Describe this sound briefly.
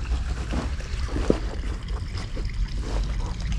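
Water trickling and running steadily over a low rumble, with scattered light knocks here and there.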